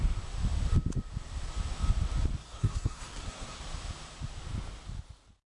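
Wind buffeting the camera microphone: an irregular, gusty low rumble that eases about halfway through and cuts off abruptly near the end.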